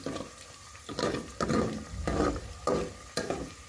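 Chopped onions frying in oil in an aluminium pot, stirred with a metal spoon that scrapes against the pot about every half second over a low sizzle. The onions are being fried until browned, the first stage of a chicken curry.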